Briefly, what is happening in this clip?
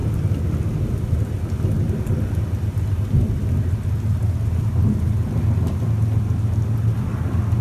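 Low, continuous rumble of thunder from a thunderstorm, with rain.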